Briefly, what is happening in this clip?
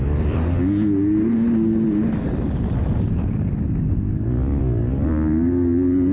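The single-cylinder four-stroke engine of a 2021 KTM 250 SX-F dirt bike, ridden hard on a motocross track. The engine revs up on the throttle and drops off again many times over, its pitch climbing with each burst and falling as the throttle is shut.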